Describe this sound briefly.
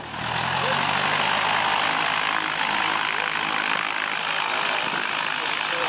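Single-engine light aircraft piston engines and propellers.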